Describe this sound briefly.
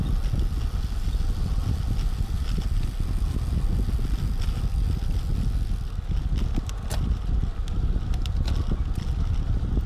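Wind rushing over the microphone of a moving road bike: a steady low rumble.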